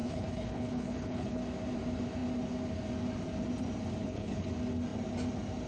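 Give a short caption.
Cabin noise inside an MTR Airport Express CAF electric train running along the line: a steady rumble of the wheels on the track with a constant high whine.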